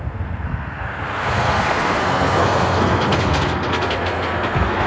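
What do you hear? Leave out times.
Road traffic driving past a railroad crossing, cars and trucks swelling and fading one after another.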